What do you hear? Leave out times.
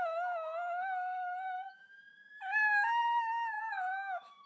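A whippet–greyhound mix dog howling along with a police siren: about eight long, wavering howls with short breaks between them, loudest of all, over the siren's wail rising and falling slowly in pitch.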